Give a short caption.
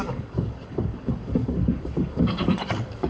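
Goats bleating a few times.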